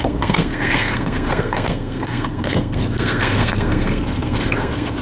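Magic: The Gathering trading cards being flipped through by hand, each card slid off the front of the stack in turn: soft sliding rustles with an irregular card snap every second or so, a few of them sharper.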